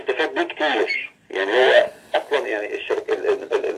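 Speech only: a man talking continuously in Arabic, heard with the thin quality of a telephone line played over a speakerphone.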